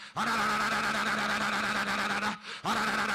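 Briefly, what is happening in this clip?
A man's voice through a microphone and PA making a loud, rapid vocal trill held on one steady pitch, not words.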